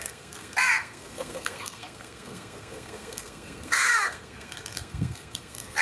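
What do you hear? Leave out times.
House crows cawing.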